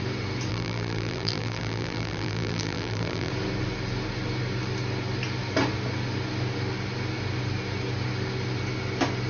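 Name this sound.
frying oil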